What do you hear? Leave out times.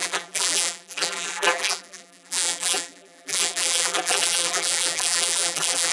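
1971 Royal Apollo electric typewriter, a lightly motorized machine, being typed on quickly: a dense run of sharp key and typebar strikes, broken by a few short pauses.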